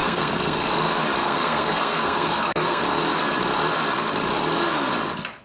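Gas string trimmer's small engine running steadily at a fast, even buzz, then shut off about five seconds in. It is a hard-starting trimmer whose carburetor has been worn by cold storage, now running.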